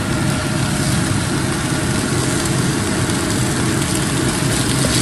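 Sausage pieces, onions and peppers frying in a non-stick wok: a steady sizzle with a few faint crackles over a low, steady rumble.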